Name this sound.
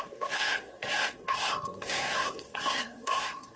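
spatula scraping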